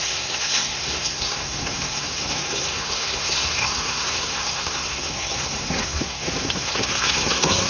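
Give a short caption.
Tap water running into a plastic bowl of cut vegetables in a stainless steel sink.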